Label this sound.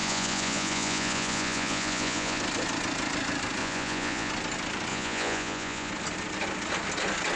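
forklift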